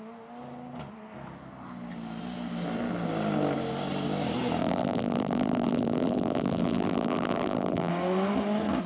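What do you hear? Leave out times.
Hillclimb race car driving past at speed.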